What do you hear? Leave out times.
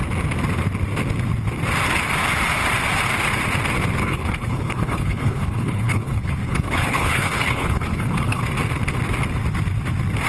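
Skydiving freefall wind rushing hard over a helmet camera's microphone.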